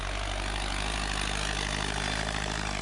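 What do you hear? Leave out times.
Sonalika DI-750 III tractor's diesel engine running steadily under load in high-range third gear while pulling a disc harrow through the soil.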